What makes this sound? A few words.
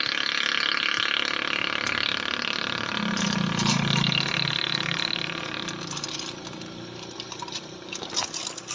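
plastic bag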